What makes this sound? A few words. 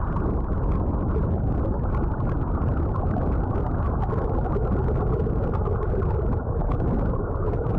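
water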